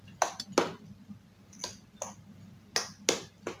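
A metal spoon clinking against a stainless steel mixing bowl while stirring dry flour: about eight sharp clinks at uneven intervals.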